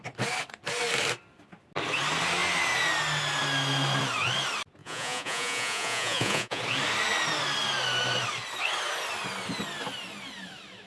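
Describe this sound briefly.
Corded electric drill driving screws into wood. Its motor whine starts and stops in many short runs with brief pauses between, the pitch rising and falling within each run.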